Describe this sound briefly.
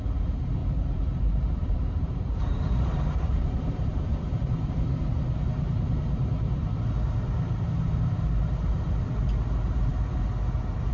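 Heavy truck's diesel engine and road noise heard from inside the cab: a steady low rumble as the truck drives.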